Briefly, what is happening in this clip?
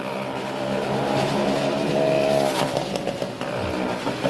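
Motorcycle engine revving as it circles the vertical wooden wall of a well-of-death show.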